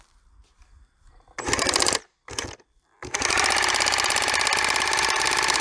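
Large power drill with a 36-inch bit boring into rock: two short bursts, then from about halfway in it runs continuously with a fast, even rattle.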